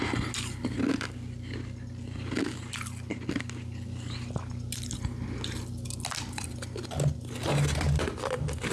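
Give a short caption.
Close-miked chewing of powdery ice, soft crunches.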